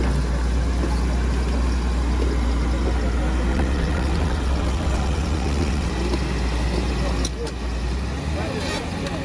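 Caterpillar 325D excavator's diesel engine running steadily with a deep low hum, which drops away about seven and a half seconds in. Crowd voices chatter over it.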